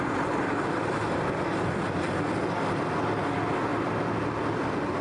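Large Caterpillar hydraulic excavator working, its diesel engine running steadily: a loud, dense, even rumble and hiss that cuts off suddenly near the end.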